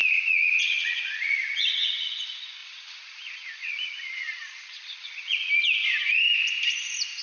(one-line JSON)
{"title": "Barcelona, España - (...) Dawn at home", "date": "2012-06-10 06:00:00", "description": "Dawn at home.\nRecorder: AETA - MIXY\nMicrophones: Primo EM172\n| Mikel R. Nieto | 2012", "latitude": "41.41", "longitude": "2.16", "altitude": "87", "timezone": "Europe/Madrid"}